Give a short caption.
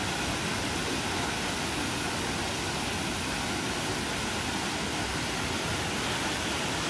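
Waterfall and whitewater rushing: a steady, even roar of falling water with no breaks.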